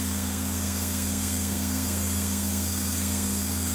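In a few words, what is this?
airbrush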